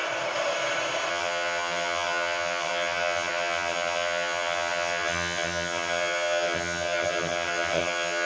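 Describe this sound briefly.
Handheld embossing heat gun running steadily, blowing hot air to melt embossing powder on stamped cardstock: a steady fan whir with a faint motor hum.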